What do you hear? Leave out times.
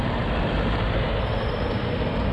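Steady city traffic noise and wind rumble on a bicycle-mounted action camera while riding along a busy street.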